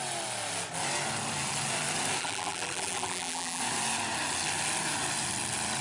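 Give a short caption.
Several demolition derby cars' engines revving at once, their pitch rising and falling as the drivers throttle up and back off, over a steady noisy din.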